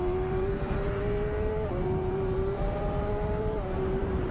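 Sport motorcycle's inline-four engine under acceleration while riding, its note climbing steadily and stepping down twice, about two seconds in and near the end, as it shifts up a gear, over steady wind rush.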